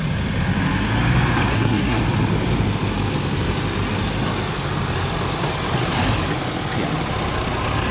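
Kubota farm tractor's diesel engine running steadily as it pulls a disc plough through dry field soil. The engine note grows stronger near the end as the tractor comes closer.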